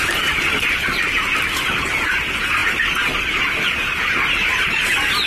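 A flock of 24-day-old broiler chickens calling: a steady, dense chorus of many birds.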